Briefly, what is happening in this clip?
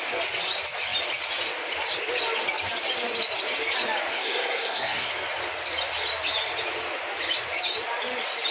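Many caged birds chirping and twittering at once, a dense, unbroken chorus of quick high calls.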